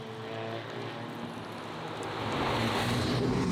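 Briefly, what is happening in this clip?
Tour cars, led by a Porsche 911 GT3 with its flat-six engine, drive past one after another through tight bends. The engines rev up and down between the corners, and the sound swells and fades with each pass several times.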